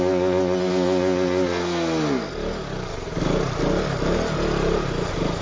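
KTM 200 motorcycle's single-cylinder engine held at high revs, then dropping away about two seconds in to uneven, lower running, as the bike struggles to move on snow.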